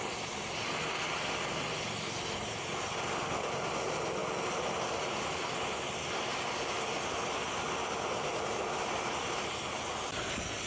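Oxy-fuel cutting torch flame playing on a steel bar, a steady rushing hiss as the steel is heated red-hot.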